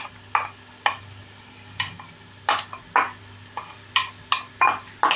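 Wooden spoon tapping and scraping diced bell peppers out of a ceramic bowl and into a pot: a run of short, irregular clicks and knocks that come faster near the end.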